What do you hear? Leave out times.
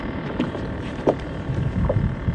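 Water lapping against a small boat's hull, with scattered light clicks and knocks and a faint steady hum underneath.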